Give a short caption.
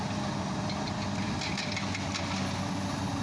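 Diesel engine of a Komatsu 200-class hydraulic excavator running steadily while it lifts a heavy concrete box culvert, with a truck's diesel idling alongside.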